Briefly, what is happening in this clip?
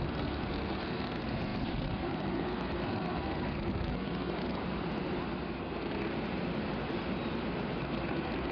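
Loud, steady jet engine noise from an Airbus A320 airliner moving along the runway, with no breaks or sudden events.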